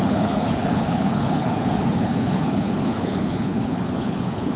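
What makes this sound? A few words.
jet airliner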